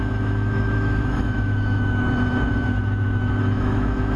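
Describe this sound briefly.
MD500C helicopter's turbine engine and rotor heard from inside the cockpit: a steady high turbine whine over a low rotor drone.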